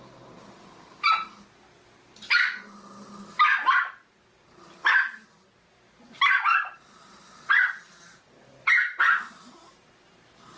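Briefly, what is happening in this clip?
Small dogs barking sharply, about ten barks in irregular bursts, some in quick pairs, with low growling between them: an angry squabble between the dogs.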